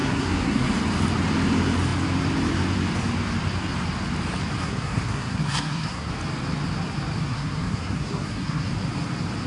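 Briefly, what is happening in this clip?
Steady low rumble of motor traffic.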